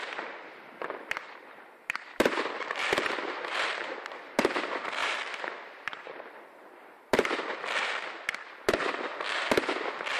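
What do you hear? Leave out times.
Aerial fireworks display: a rapid, continuous series of shell bursts.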